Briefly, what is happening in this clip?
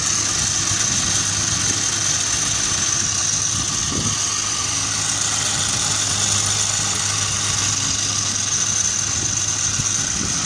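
Steady background drone.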